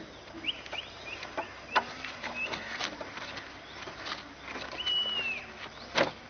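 Sharp metallic clicks and knocks of a steel screw bar clamp being fitted and tightened onto a saw blade against a wooden sawhorse, the loudest knock about five and a half seconds in. Short bird chirps run behind it, with one longer high whistle about four and a half seconds in.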